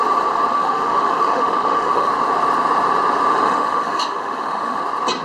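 Two wheel loaders running steadily while holding a load up on their raised buckets, a steady high whine over the engine noise. Two sharp clicks come near the end.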